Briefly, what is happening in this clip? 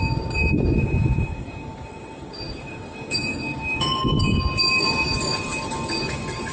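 Small metal bells hanging from a shrine roof, struck by the breeze: several light strikes, each ringing on long and steady at two main pitches. There are two low bumps on the microphone.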